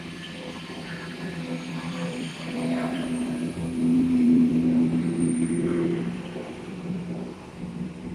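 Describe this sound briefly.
Class 171 Turbostar diesel multiple unit pulling away.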